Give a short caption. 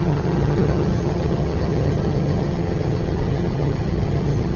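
A diesel-electric locomotive of the CC 206 class passes slowly at close range.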